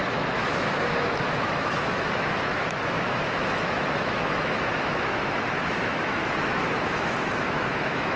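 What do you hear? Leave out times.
Steady roar of heavy ocean surf.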